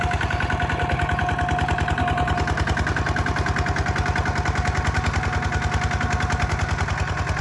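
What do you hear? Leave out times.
Kubota ZT140 walk-behind tractor's single-cylinder diesel engine chugging steadily with rapid even exhaust beats as it pulls a disc plough through the soil.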